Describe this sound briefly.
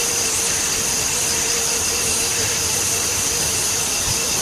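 Steady, high-pitched chorus of insects chirring.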